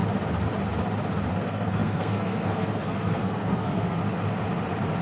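Steady mechanical running noise with a fast, even ticking of about five ticks a second, cutting off abruptly near the end.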